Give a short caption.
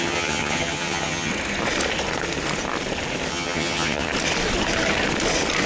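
Trek Remedy 7 full-suspension mountain bike ridden along a dirt trail: steady tyre and rolling noise with many small rattles and clicks from the bike over rough ground.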